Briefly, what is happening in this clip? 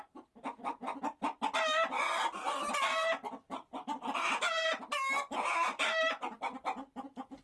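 A flock of chickens clucking, with many short overlapping calls following one another without a break.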